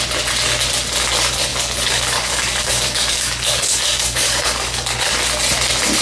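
Small plastic bag crinkling in the hands as tiny resin diamond-painting drills are emptied from it into a glass jar, a dense, uneven crackle of fine clicks.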